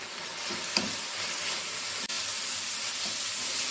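Prawns and crushed coconut masala frying in a pan with a steady sizzle while a spatula stirs and scrapes through them, a light tap about a second in. The sizzle is louder now the cooking water has dried off.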